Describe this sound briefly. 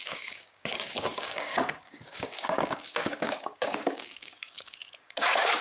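Clear plastic shrink wrap being torn off a sealed trading card box and crumpled in the hand: irregular bursts of tearing and crinkling.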